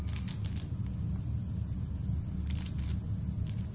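Handling noise: a low steady rumble with two short clusters of crackly clicks, about half a second in and again about three seconds in.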